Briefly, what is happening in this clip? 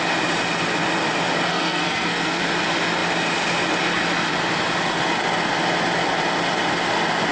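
Quick 861DW hot air rework station's handpiece blowing a steady rush of hot air with a low hum underneath, at airflow setting 70, heating a surface-mount chip to melt its solder.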